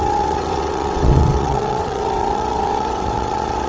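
Portable electric suction unit's pump running with a steady hum of several tones. A low bump comes about a second in.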